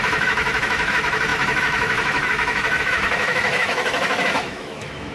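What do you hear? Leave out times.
Ford SVT Lightning's supercharged V8 cranked over on the starter without firing, fuel pump relay pulled, for a compression test.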